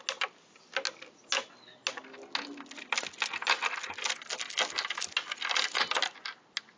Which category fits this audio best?
Sound effects > Other mechanisms, engines, machines